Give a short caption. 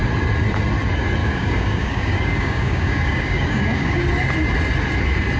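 Steady outdoor city ambience on a rooftop: a constant low rumble with an even hiss over it, and faint voices of people nearby.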